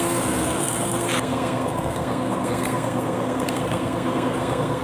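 Water pouring into a hot pot of fried chicken masala with a hissing sizzle, stopping abruptly about one and a half seconds in. A steady low mechanical hum runs underneath throughout.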